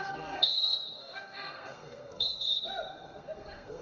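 A referee's whistle blown in two short, steady, high-pitched blasts about two seconds apart, stopping the action in a wrestling bout, over crowd voices in a hall.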